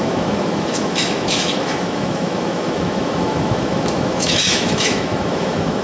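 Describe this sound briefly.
Steady roar of glassblowing furnaces and exhaust fans, with scattered metallic clinks and taps of steel hand tools set down and picked up on a steel bench.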